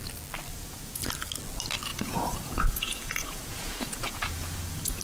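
Mouth noises close to a handheld microphone: scattered soft lip and tongue clicks and three quiet breaths as a man pauses before speaking.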